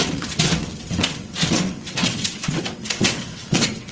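Footsteps of people walking along the floor of an electric locomotive's narrow machine-room corridor, about two steps a second.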